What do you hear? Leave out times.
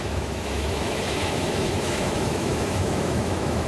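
Sea surf.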